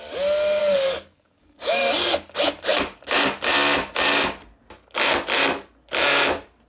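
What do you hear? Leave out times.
One-handed quick-release bar clamps being fitted and tightened along the edge of a wooden worktop.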